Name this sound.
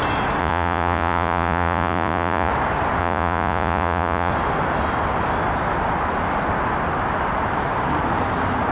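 crossing bell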